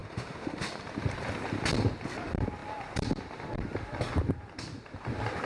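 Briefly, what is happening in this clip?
Wind rumbling on the microphone, with irregular sharp knocks and brief snatches of faint distant voices.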